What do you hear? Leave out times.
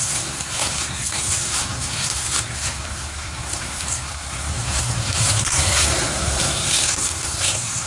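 A bare hand squishing and turning pieces of fish in a wet spice marinade in a steel bowl.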